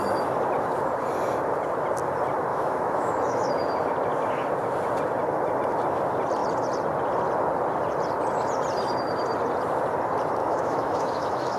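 Steady outdoor background noise with no breaks, and a bird's short call, a quick falling note that settles on a thin high whistle, heard four times a few seconds apart.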